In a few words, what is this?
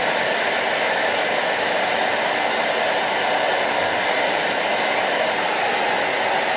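hair dryer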